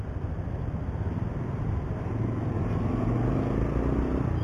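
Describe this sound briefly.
Ride noise from a moving Yamaha Byson motorcycle in traffic.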